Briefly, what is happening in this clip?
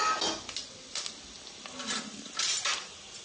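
Several sharp clinks and clanks of a steel bowl and utensils knocking against an aluminium pressure cooker.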